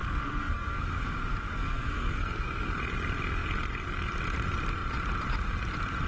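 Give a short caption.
Harley-Davidson V-twin motorcycle cruising steadily at highway speed, its engine drone mixed with heavy wind rush buffeting the camera microphone.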